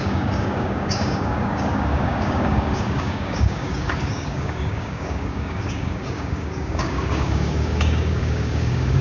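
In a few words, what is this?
traffic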